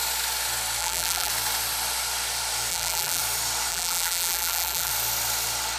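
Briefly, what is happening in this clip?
Bench-top belt sander running, its narrow belt grinding the metal blade of a pruning saw.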